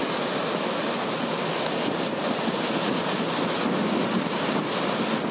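Sea surf breaking on the beach: a steady wash of waves, with strong wind blowing over the microphone.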